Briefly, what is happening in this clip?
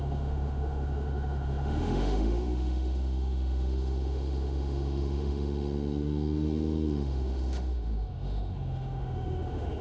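2014 Ram 2500's 6.7 Cummins inline-six turbo diesel, heard at its 5-inch straight-out exhaust with an 8-inch tip, under full-throttle acceleration. The exhaust note climbs in pitch through a pull and falls back.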